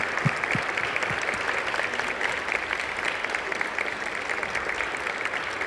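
Audience applauding, a dense, steady clapping of many hands.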